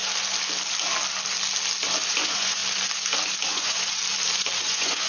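Tofu cubes, sliced red onion, garlic and ginger sizzling in oil in a hot nonstick wok, with a steady hiss, while a wooden spatula stirs them and scrapes lightly against the pan now and then.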